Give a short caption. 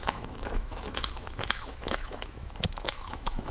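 Close-miked biting and chewing of soft cheese-filled buns topped with meat floss and seaweed: a dense, irregular run of mouth clicks and smacks.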